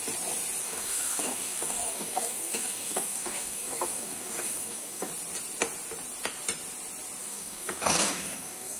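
A steel spoon stirring mustard paste and ground spices in hot oil in a metal kadai: a steady sizzle with repeated short clicks and scrapes of the spoon on the pan, and one louder scrape near the end.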